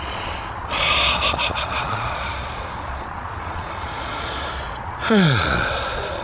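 Rustling and crunching through dry leaves and bracken underfoot, then, about four and a half seconds in, a single short, loud sound that falls steeply in pitch.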